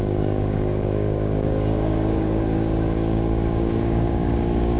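KTM RC 200's single-cylinder engine running steadily under load at highway speed, with wind and road rush around it. The rider says the bike will not pull above 100 km/h.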